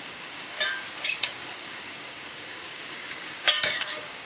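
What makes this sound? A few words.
ladle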